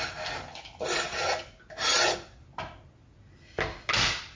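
Knife blade scraping chopped dark chocolate off a cutting board into a bowl: three scraping strokes in the first two and a half seconds, then a sharp knock near the end.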